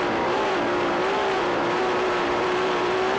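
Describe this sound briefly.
Superstock speedway car's V8 engine heard from inside the cockpit at racing speed, running loud on the throttle with a wavering pitch.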